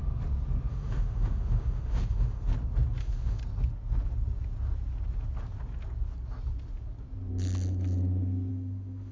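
Interior road and engine rumble of a 1988 Dodge Raider on the move, with no noises from the suspension. About seven and a half seconds in there is a short sharp click, then a steadier engine hum for a moment before the sound drops away.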